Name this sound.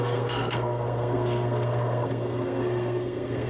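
drill press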